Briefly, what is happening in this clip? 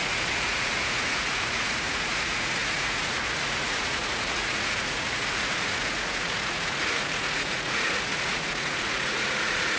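Loud, steady wind rush on a side-mounted camera's microphone as a Suzuki TL1000S rides at track speed, with the bike's V-twin engine faintly audible underneath.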